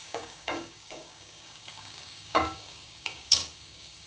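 A utensil scraping and clinking against a stainless steel pan as chopped tomatoes, onions, green chillies and peanuts are stirred, over a faint sizzle. There are about six separate knocks, the loudest two in the second half.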